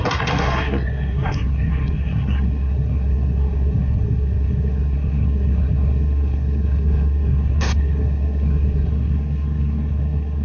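A sharp crack and a brief clatter, then a steady low engine-like rumble that holds and fades out near the end, with a single click about seven seconds in.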